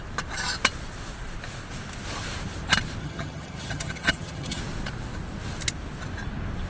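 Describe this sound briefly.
Scattered sharp metal clinks of camp cookware being handled, a small round grill grate and its lid set and moved, over a steady low rumble of strong wind on the tent.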